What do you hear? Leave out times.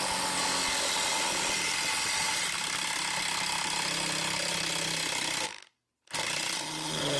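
Ryobi P1870 18V cordless impact driver hammering loudly as it backs a long screw out of a wooden board: one long continuous run.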